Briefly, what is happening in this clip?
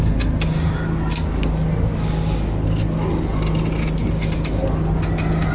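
Kitchen knife slicing and scraping the tough, fibrous skin off a raw taro corm: a faint, irregular run of crisp cuts and scrapes. A steady low hum runs underneath.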